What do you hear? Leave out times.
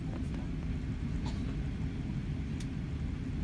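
Steady low rumble inside the cabin of an Airbus A380 rolling along the ground after landing: engine and wheel noise heard from a window seat, with a faint steady hum.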